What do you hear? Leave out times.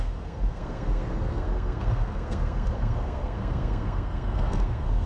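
Ride noise from a handlebar-mounted camera on an electric scooter: a steady low rumble of wind and wheels on pavement, with city traffic around.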